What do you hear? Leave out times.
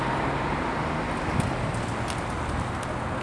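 Jet airliners on final approach. The engine noise of one fades steadily.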